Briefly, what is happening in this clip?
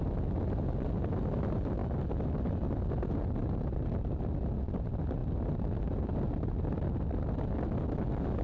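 Heavy, steady wind buffeting the microphone of a camera mounted outside on a car at track speed, with the car's engine and road noise mixed in underneath.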